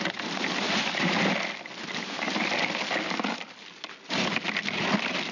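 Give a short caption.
Live mud crabs and ice clattering in an esky, with irregular hard knocks and rattles.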